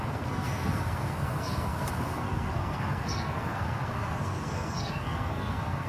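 Steady outdoor background rumble with a small bird giving short high chirps about every second and a half, and one rising whistled note about four and a half seconds in.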